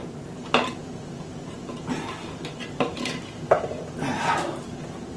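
Metal parts of a column sump pump's float switch and float rod clinking and scraping as they are fitted by hand: about four short sharp clicks, with rubbing and scraping between them.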